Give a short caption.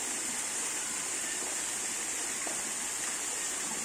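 Artificial waterfall pouring down a rock wall into a pond: a steady rush of falling water, with a constant high hiss above it.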